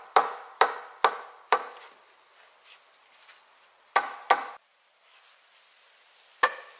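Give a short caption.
Sharp blows of a tool on wood, each with a short ringing tail.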